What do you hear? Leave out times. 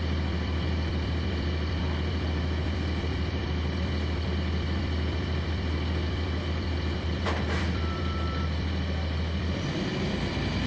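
Cummins ISC diesel engine of a 1999 Nova Bus RTS transit bus idling with a steady low drone, heard from inside at the back of the bus.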